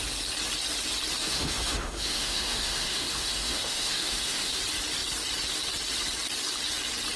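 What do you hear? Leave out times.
Chicken wings deep-frying in hot oil.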